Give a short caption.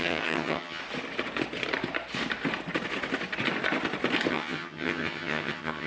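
Flour being scooped out of a paper flour bag and tipped into a glass bowl: crinkling of the paper bag and scraping of the scoop in the flour, in rapid clicky bursts, with two short pauses.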